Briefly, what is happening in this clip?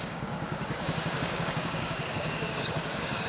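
Motorcycle engine running, growing louder as it approaches, with voices of a gathered crowd in the background.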